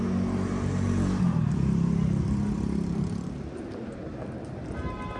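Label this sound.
traffic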